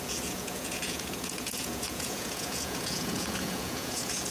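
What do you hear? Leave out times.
A sheet of origami paper rustling and crinkling as fingers fold and crease it, with scattered sharp ticks as the paper flexes.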